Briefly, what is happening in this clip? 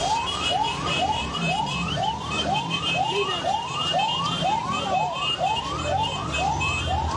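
Vehicle siren in a fast yelp.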